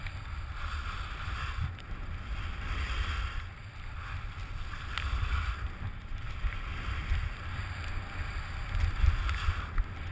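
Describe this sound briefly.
Skiing fast on packed snow: wind buffets the head-mounted camera's microphone as a low rumble, while the hiss of the ski edges carving the snow swells and fades with the turns, with an occasional sharp click.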